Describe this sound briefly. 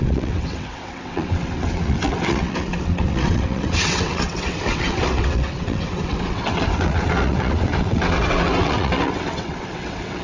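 Rear-loading garbage truck running with a steady low hum.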